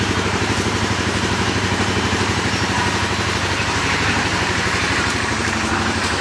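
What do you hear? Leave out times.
A steady engine hum runs throughout at an even pitch.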